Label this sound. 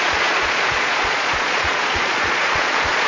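applause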